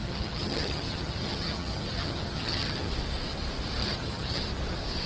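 Whiteboard duster wiping marker ink off a whiteboard: faint, repeated rubbing strokes.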